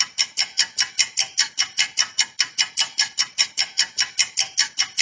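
A fast, even clicking: sharp, high-pitched ticks at about five a second, with no guitar notes among them. The clicking stops shortly before the end.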